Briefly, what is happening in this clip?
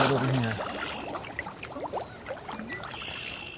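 Water splashing and sloshing as a person in waders moves and handles a trapped beaver in shallow water.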